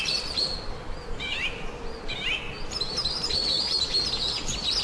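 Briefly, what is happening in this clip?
Birds chirping and singing in quick trills and short whistled notes.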